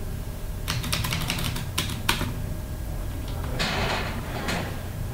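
Keys being pressed: a quick run of sharp clicks about a second in, then a soft hiss near the end.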